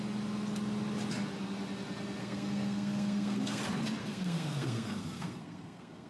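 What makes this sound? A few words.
garbage truck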